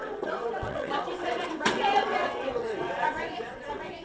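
Several people talking over one another, a general chatter of voices, with a single sharp click about two seconds in.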